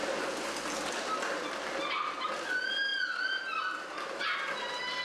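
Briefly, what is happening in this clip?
Belgian Malinois puppies whining.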